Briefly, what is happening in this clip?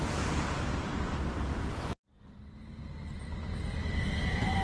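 Utsunomiya Light Line HU300-series tram running on its rails: a steady low rumble of wheels on track, with a high electric motor whine that slowly falls in pitch as it slows and a swelling rush as it comes close. After a sudden cut, a tram's motor whine rises in pitch as it pulls away.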